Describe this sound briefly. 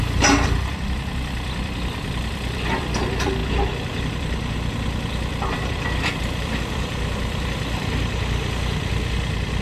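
Takeuchi TB230RA mini excavator's diesel engine running steadily under load as the boom, arm and bucket are worked and the machine tracks and turns.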